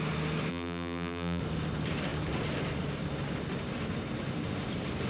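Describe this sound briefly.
Diesel engine of a Sri Lanka Transport Board bus running on the move, heard from inside at the front of the bus: a loud, steady drone whose engine note shifts a few times as the speed changes.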